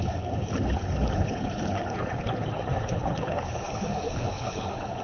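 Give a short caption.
Underwater sound picked up through a GoPro's waterproof dive housing: a steady, muffled rush of water, with bubbling hiss that comes and goes.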